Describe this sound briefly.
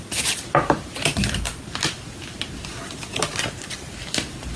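Tarot cards being shuffled by hand and dealt out into a spread.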